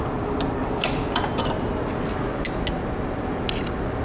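A few sharp, light metallic clicks and ticks as the clutch cable end and lever pin are worked free of a Harley Sportster's stock clutch lever by hand. The loudest click, a little past halfway, has a short metallic ring.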